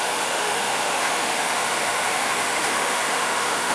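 Small electric blower running, a steady rushing of air.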